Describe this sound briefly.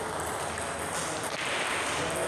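Table tennis ball clicking off the bats and the table during play, with voices in the hall.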